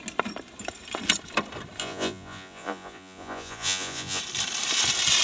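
A series of light clicks and rattles as a car trunk is opened, then loud rustling of plastic shopping bags being pulled about in the trunk.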